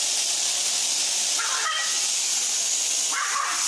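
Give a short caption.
Canister vacuum cleaner running steadily while a small dog barks at its floor nozzle, about nine short barks spread unevenly over the first two-thirds, with the vacuum's steady noise underneath throughout.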